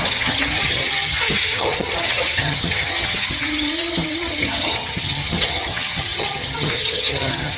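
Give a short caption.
Red chillies, bird's-eye chillies, shallots, garlic and tomato frying in hot oil in a wok: a steady sizzle with many small crackling pops.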